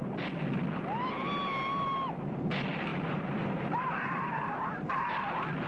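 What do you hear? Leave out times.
Heavy, continuous rumbling of the ground splitting open, as in an earthquake.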